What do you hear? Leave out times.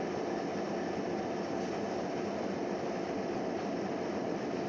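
Concrete pile production machinery running continuously: a loud, steady rumbling drone with several steady tones and a metallic, rolling, rail-like quality, unchanging throughout.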